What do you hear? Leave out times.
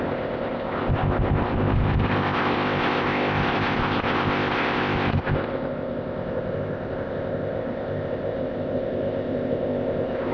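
Brushless electric motor and propeller of a small FPV foam wing whining at a steady cruise pitch (a Turnigy 2822 motor turning a 7060 prop), heard through the analog FPV video link under constant hiss and wind.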